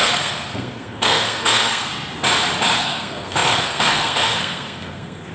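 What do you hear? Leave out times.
About ten sharp clacks, mostly in quick pairs, each ringing out briefly.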